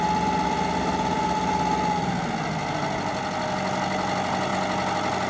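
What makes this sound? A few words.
tractor engine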